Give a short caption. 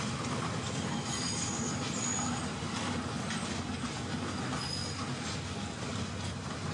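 Freight wagons rolling slowly through the yard points, with brief high wheel squeals and clicks over the rail joints above a steady low rumble.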